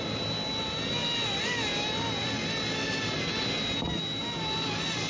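ERA C159 remote-control helicopter in flight, its rotor motors whining with a pitch that wavers up and down as it runs an automatic turning manoeuvre. A single sharp click sounds about four seconds in.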